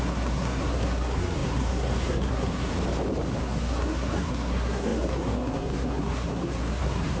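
Motorboat running at speed: a steady low engine drone under the rush of its churning wake, with wind buffeting the microphone.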